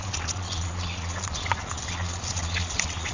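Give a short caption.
A dog licking peanut butter off plastic wrap stretched over a canvas: a steady run of quick wet licks and small clicks, over a low rumble.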